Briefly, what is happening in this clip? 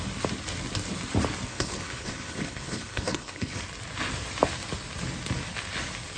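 Fried rice with cabbage sizzling in a wok as a wooden spatula stirs and scrapes through it.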